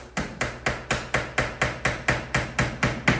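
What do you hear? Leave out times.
Hammer tapping finishing nails into a wooden interior window stop.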